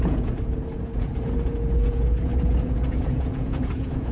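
Jeep Cherokee XJ driving slowly over a rough dirt trail: a steady low engine and drivetrain rumble with a faint steady whine, and scattered clicks and rattles from the vehicle as it jolts over the ground.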